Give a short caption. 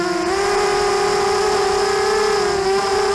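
FPV racing quadcopter's brushless motors whining close up at a steady high pitch, swinging up and down a few times as the throttle changes in flight.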